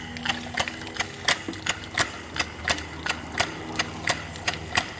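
Brass model double-acting steam boiler feed pump, c.1896, running fast on steam, its pistons and valve gear clicking evenly about four times a second.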